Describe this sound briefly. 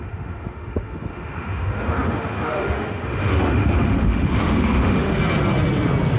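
Boeing 737 jet airliner climbing out at takeoff thrust.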